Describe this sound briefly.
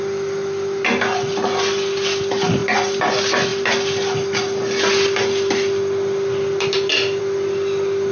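Wooden spatula stirring whole cumin, coriander seeds and dried red chillies dry-roasting in a non-stick kadai.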